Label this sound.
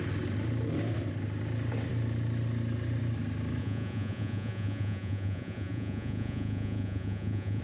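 motorcycle engine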